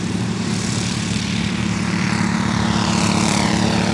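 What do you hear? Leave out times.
Ultralight aircraft's four-stroke 992cc Generac industrial engine driving a large pusher-free propeller at full power, growing louder as the aircraft takes off and flies past close by, with a whooshing sweep that falls in pitch as it passes.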